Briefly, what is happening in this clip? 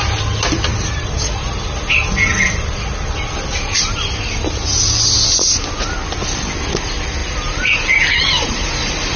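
Domestic cat meowing.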